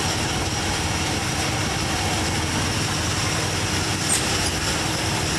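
Steady, loud rumbling noise with an even hiss over it, from a busy wet market and its aerated basins of live prawns, the air hoses bubbling the water.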